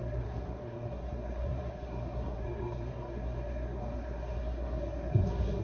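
Steady electrical mains hum, with several steady tones over a low, even rumble. There is a short knock about five seconds in.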